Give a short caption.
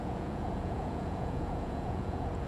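Steady low rumble of a ship-to-shore container crane and an idling terminal tractor while the crane's spreader sets a container onto the trailer.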